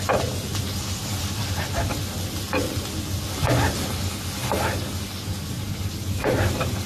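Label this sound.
knife chopping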